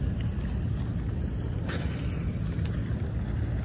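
Wind buffeting the microphone in a steady low rumble, with one brief sharp rush of noise about two seconds in.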